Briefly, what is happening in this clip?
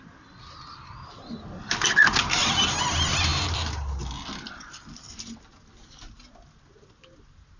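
Fancy pigeons cooing.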